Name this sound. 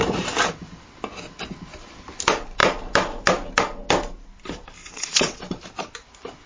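wood scraper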